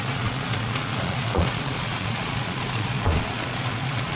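Water spinach sizzling as it stir-fries in a thin wok, a steady frying hiss over a low steady hum, with two brief knocks, the first about one and a half seconds in and the second a little past three seconds.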